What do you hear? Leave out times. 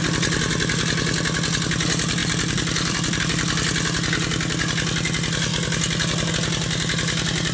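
Kubota walking tractor's single-cylinder diesel engine running steadily under load as it pulls a disc ridger through dry soil.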